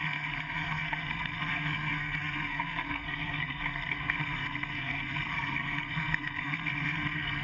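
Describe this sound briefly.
Winged late model race car engine running steadily at low speed, with no revving, heard from inside the cockpit.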